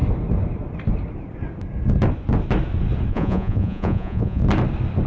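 Shock wave from the 2013 Chelyabinsk meteor airburst: a loud low rumble, with a run of sharp bangs in the second half.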